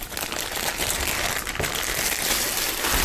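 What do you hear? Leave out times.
Clear plastic bag crinkling as a rolled canvas is slid out of it, a steady stream of fine crackles.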